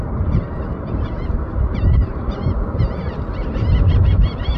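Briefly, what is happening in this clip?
Osprey calling in flight.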